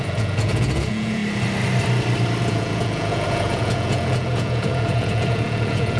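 Jawa 640's air-cooled two-stroke twin engine idling steadily, freshly rebuilt with honed used cylinders and being run in. It sounds normal, with nothing rattling and no extraneous noises.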